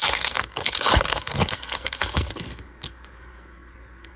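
Foil wrapper of a Pokémon trading card booster pack being torn open and crinkled by hand. A dense crackle of tearing and crumpling dies away after about three seconds.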